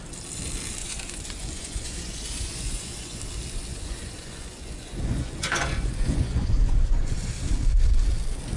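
Chicken and cream sauce sizzling steadily in a cast iron skillet on a hot flat-top griddle. A sharp click about five and a half seconds in, then low rumbling thumps.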